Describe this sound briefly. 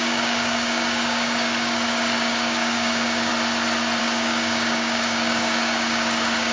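Philips VR550 VHS deck's tape transport winding a TDK E300 cassette at high speed with the tape unthreaded, a steady mechanical whir and hum. A faint whine rises slowly in pitch as the reels' speeds change with the tape moving from one reel to the other.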